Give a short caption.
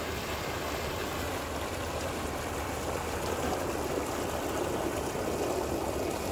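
Sand-and-water slurry gushing steadily from the outlet of a sand-pumping discharge pipe, with a low, steady engine-like hum underneath.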